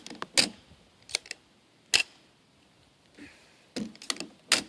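CO2-powered paintball marker firing, about ten sharp pops in quick, uneven groups with a pause of nearly two seconds midway.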